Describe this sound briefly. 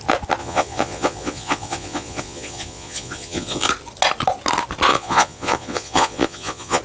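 Close-miked chewing of baked clay pot pieces coated in multani mitti: sharp, crunchy bites and chews in irregular bursts, with a few short pauses between them.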